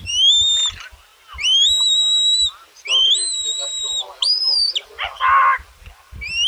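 A sheepdog handler's whistle giving commands to a working Border Collie: a series of high whistles that slide up and then hold, some long and one dropping away. A short, rougher call comes a little past the middle.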